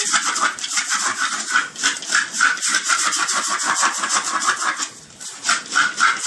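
Terrier scratching rapidly at a doormat with its front paws, digging: a fast, continuous run of claw scrapes on the bristly mat. It breaks off about four and a half seconds in and resumes in a few louder strokes near the end.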